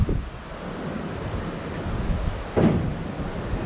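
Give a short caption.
Wind buffeting the camera microphone in irregular gusts, over the steady wash of surf breaking on the beach.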